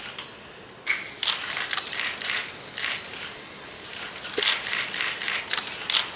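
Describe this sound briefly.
The joint motors of the HRP-2m Next humanoid robot whirring and buzzing in irregular bursts as it moves its limbs at a very slow speed, with a few sharp clicks in between.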